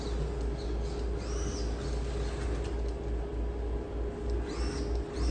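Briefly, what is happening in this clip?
1/32 Scalextric slot car running around a plastic track with a steady electric whine and hum, with short high squeaks repeating as it goes through the hairpin curves.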